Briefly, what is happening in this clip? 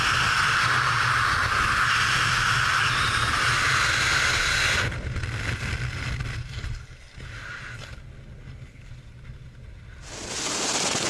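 Wind rushing over a skydiver's camera microphone during the descent.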